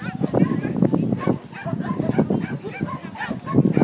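A dog barking repeatedly, with people's voices alongside.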